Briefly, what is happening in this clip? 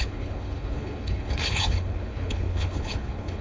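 Hacksaw blade sawing back and forth across the head of a small steel screw held in a vise, cutting a new screwdriver slot in weld-built-up metal. The strokes come in runs.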